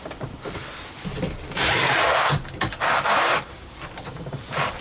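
A replacement catch cover being handled and clipped back into place: two rubbing, scraping stretches about two and three seconds in, with a few sharp clicks.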